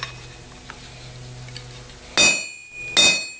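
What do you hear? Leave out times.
Four hammer blows on a hand-forged coil-spring cold chisel as it cuts through a quarter-inch round steel bar on the anvil. Each strike is a sharp metallic clink that rings briefly and fades.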